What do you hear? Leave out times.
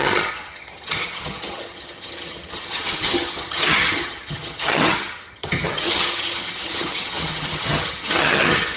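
Standing-desk parts being handled in and around their cardboard carton: metal frame pieces knock and clink irregularly, and cardboard and foam packing scrape and shift.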